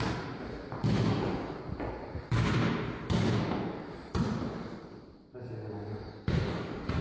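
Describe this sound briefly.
A football being juggled, kicked up again and again with the foot and leg.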